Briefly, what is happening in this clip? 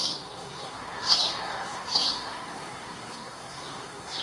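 Eurasian collared dove bathing, flicking its wings in shallow water.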